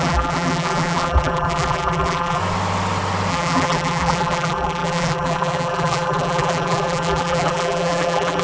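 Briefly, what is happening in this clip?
Heavy earthmoving machinery's diesel engine running steadily under load.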